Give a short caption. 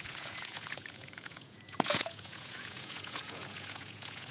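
Wet, crumbly sand-and-cement blocks being crushed by hand into a basin of water.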